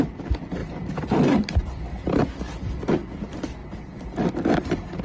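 Zipper on a crocheted bag being worked back and forth in short rasps, eight or nine brief scraping strokes at uneven intervals.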